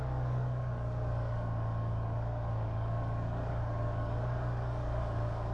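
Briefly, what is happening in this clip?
Can-Am Maverick Sport 1000 side-by-side's Rotax V-twin engine running steadily at low trail speed, heard from inside the cab.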